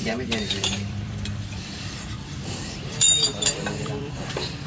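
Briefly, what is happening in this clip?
Steel wrenches clinking and knocking against the parts of a diesel engine's cylinder head and valve train during disassembly, a few sharp metallic clinks at irregular times over a steady low hum.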